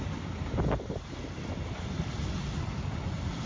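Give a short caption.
Long freight train of empty stake wagons rolling past close by: a steady rumble and clatter of wheels on the rails, with a few sharp clicks scattered through.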